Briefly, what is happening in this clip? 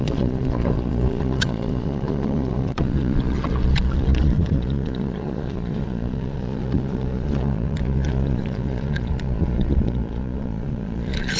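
Steady low hum and rumble from a kayak's pedal drive, with scattered light clicks and knocks.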